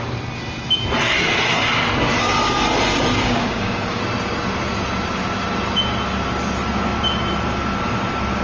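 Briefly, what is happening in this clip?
Haas VF-3YT/50 CNC vertical machining center running, a steady mechanical hum with faint steady tones as the spindle head moves.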